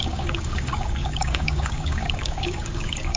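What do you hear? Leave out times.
Water pouring steadily from a cut bamboo spout and splashing into a shallow pool: a continuous trickling pour peppered with small splashes.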